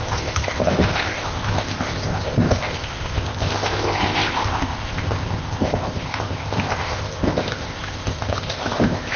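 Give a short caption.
Small waves lapping and splashing irregularly against a rocky shoreline, over a steady low rumble.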